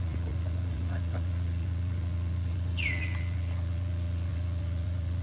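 A steady low hum, with one short high call sweeping down in pitch about three seconds in.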